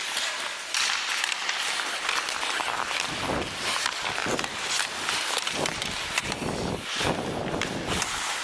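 Hockey skate blades scraping and carving on ice, with sharp clacks of sticks against the puck and the ice scattered throughout.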